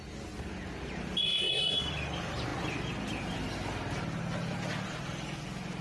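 A vehicle horn sounds once, a single loud, short toot about a second in. Under it, a motor vehicle engine runs with a steady low hum.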